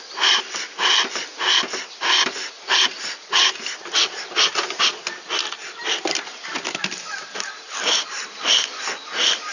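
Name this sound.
bee smoker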